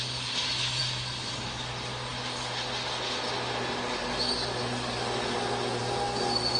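Shantui SD16 crawler bulldozer's diesel engine running with a steady low hum as the machine travels on its tracks over loose dirt, with faint high squeaks coming and going.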